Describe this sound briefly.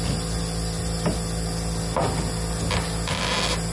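Compressed air hissing loudly through the in-floor heating's PEX tubing, blown in to trace which loop is which.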